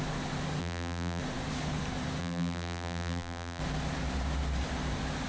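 Steady room background noise: a low hum with a hiss over it. A couple of faint clicks come near the start and again just before the end.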